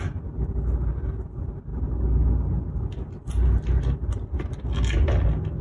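Foil wrapper of a block of cream cheese crinkling in short bursts as it is peeled off by hand, over a low steady rumble.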